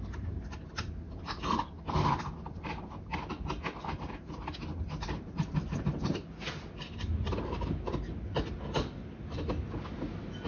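Screwdriver turning the mounting screws of an in-wall light switch into the electrical box: faint, irregular scraping and small clicks of metal on metal.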